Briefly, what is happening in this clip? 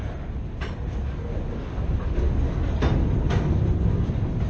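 Freight train of tank cars and covered hoppers rolling past close by, with a steady loud rumble of wheels on rail.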